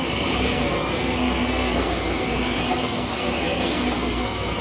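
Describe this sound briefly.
Two coupled GWR Class 800 trains passing through a station at speed.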